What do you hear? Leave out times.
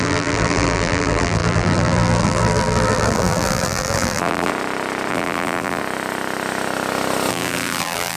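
Go-kart's small single-cylinder four-stroke engine running under throttle as the kart drives.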